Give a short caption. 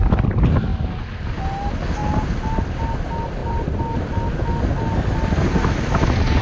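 Strong airflow rushing over the microphone of a paraglider in flight, with a variometer beeping steadily in short, evenly spaced pips.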